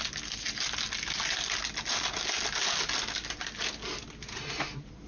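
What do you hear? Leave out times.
Trading card pack wrapper crinkling and tearing as it is opened.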